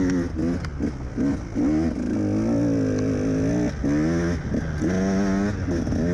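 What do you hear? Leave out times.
Off-road dirt bike engine being ridden hard, revs rising and falling constantly with the throttle and gear changes.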